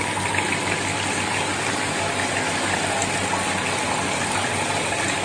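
Steady rush of water flowing through a 1054 fiberglass water-filter tank and its manual valve set to backwash, flushing the filter media, with a low hum underneath.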